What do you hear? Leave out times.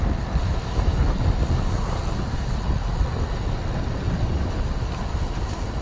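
Wind buffeting the microphone of a camera riding on a moving road bicycle.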